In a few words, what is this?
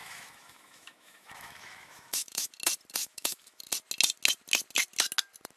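cordless ratchet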